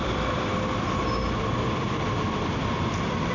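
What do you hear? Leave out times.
Street noise: a steady rumble of moving traffic.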